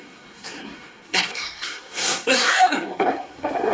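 A man coughing several times, starting suddenly about one and a half seconds in, then clearing his throat.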